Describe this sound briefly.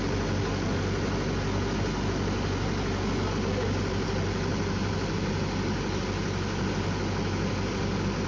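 Diesel engine of a Sany SY75 mini excavator running steadily as it digs and loads.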